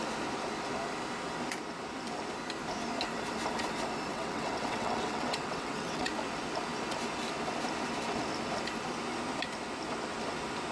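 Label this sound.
3D printer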